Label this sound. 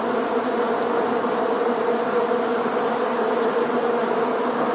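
bee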